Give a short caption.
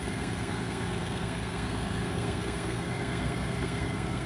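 Ford F-750 bucket truck's engine idling steadily, driving the hydraulic pump as the aerial boom is raised.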